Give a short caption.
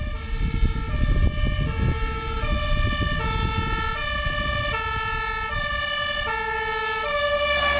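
Fire engine's two-tone siren alternating steadily high and low, growing louder as it approaches on an emergency run.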